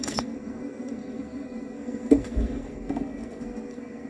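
Steady whir of the Jackery Explorer 500's inverter cooling fan while it powers an electric pressure cooker drawing about 685 W, more than the unit's 500 W rating; the overload trips the power station out within these seconds. A single knock with a low thud about two seconds in.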